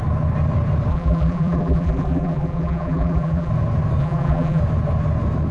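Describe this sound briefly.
Ferry's engines running steadily: a low drone with a few steady higher hum tones over it.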